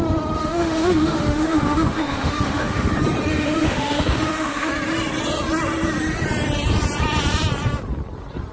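Gas-powered RC catamaran race boats running flat out, their Zenoah two-stroke engines making a high, buzzing whine that wavers in pitch as they race around the lake. The sound drops away sharply about eight seconds in.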